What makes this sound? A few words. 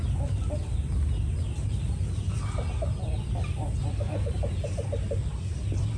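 rooster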